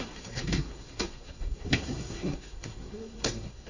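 Handling noise: irregular light clicks and rustling as plastic RO tubing is worked into a push-fit fitting, with clothing brushing against the phone; one sharper click near the end.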